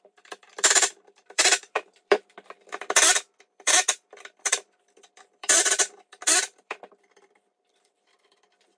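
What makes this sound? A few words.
impact driver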